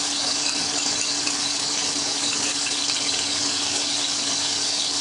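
Desi ghee sizzling steadily in an aluminium pot on a gas stove, an even high hiss with a steady low hum underneath.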